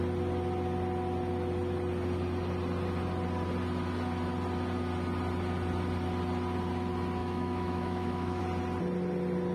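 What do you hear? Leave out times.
Large turbocharged diesel standby generator set running steadily at its rated speed, with a constant hum. Its alternator is delivering 220 V.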